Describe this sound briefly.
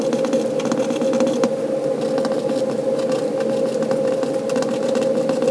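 Steady hum holding one constant mid-pitched tone, with light scratchy scraping over it.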